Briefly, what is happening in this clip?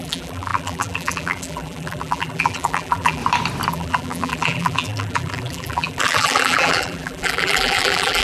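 Water poured into a glass tumbler over a tea bag and a dried lime slice, among several short bursts of clinking and knocking as ice and glass are handled.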